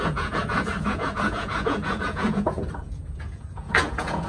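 Wooden slats rubbing and scraping against each other in a fast, even rasp that eases off about three seconds in, followed by a single sharp wooden knock near the end.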